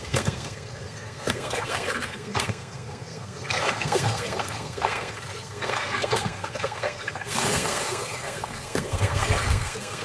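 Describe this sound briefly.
Shallow river water sloshing and splashing around a crocodile moving through it, swelling and easing in irregular surges.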